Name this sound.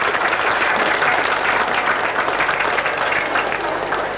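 applause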